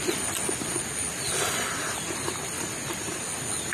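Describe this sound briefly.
Close-miked mukbang eating sounds: a man chewing with wet, smacking mouth clicks scattered irregularly.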